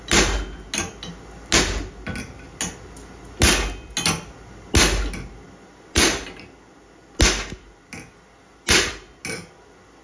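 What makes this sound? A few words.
hammer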